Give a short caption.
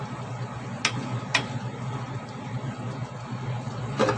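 Wooden spoon stirring pork ribs in sauce in a saucepan, with irregular knocks and scrapes against the pot.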